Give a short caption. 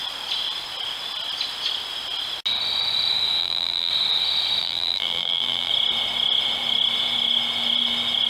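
An insect chorus chirping in a steady, high trill.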